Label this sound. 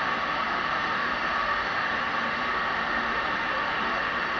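heat gun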